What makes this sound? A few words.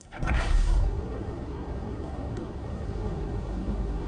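machinery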